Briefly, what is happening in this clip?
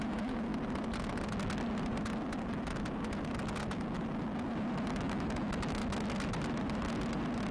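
Steady wind rush on the microphone of a bike-mounted action camera, mixed with the rolling noise of road-bike tyres on asphalt, with a constant low hum underneath.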